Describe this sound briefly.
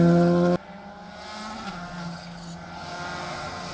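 Skoda Fabia R5 rally car's engine at full throttle, its pitch climbing steeply through each gear and dropping back at every shift. The car is heard over several passes, each growing louder as it approaches and fading as it goes by.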